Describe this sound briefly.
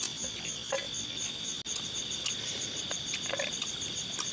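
Crickets and other insects trilling steadily at several high pitches, with a pulsing chirp above them that comes and goes in repeated runs. Scattered light clicks and taps sound over it.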